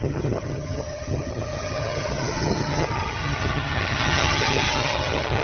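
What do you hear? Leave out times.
PSG Dynamics Seven electric RC helicopter (X-Nova motor on 12S, 715 mm Azure blades) flying aerobatics: rotor noise with a steady motor whine, swelling and fading and sweeping in tone as it manoeuvres and passes.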